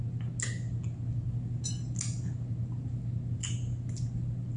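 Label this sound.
mouth sucking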